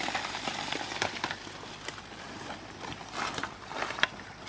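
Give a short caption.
Footsteps and rustling through dry leaf litter and forest undergrowth, with crackling leaves and twigs and scattered sharper cracks.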